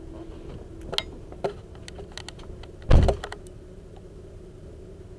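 Clicks of a car door being opened, then the driver's door of a Chevrolet shut with one heavy thud about three seconds in.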